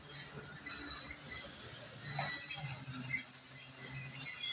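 Train running along the track with a low rumble and high-pitched squealing of steel wheels on the rails. It grows louder about one and a half seconds in.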